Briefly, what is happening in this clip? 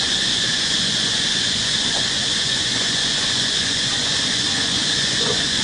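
Steady, shrill drone of insects.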